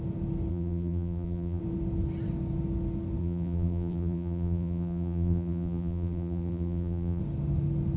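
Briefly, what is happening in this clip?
Airliner cabin sound while taxiing: the jet engines' steady hum with one constant tone over a low rumble, the level even throughout.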